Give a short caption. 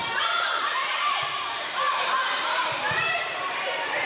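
Indoor volleyball rally: the ball struck again and again in serves, passes and hits, over a steady mix of players calling out and spectators talking, in a large gym.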